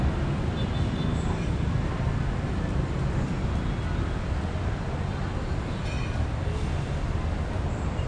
Soundscapes > Urban
Quiapo, Manila Philippines
The Old Downtown of Manila known for the Black Nazarene where devotion and chaos coexist, chants rise over traffic and vendors calling out their wares. It’s faith in motion. Specific sounds you can hear: church masses, vehicle sounds, bargaining voices, people chatter transitioning to a quieter side.
People, Market, Manila, Quiapo, Street, Jeepneys, Vehicles, Urban, Field-Recording, Church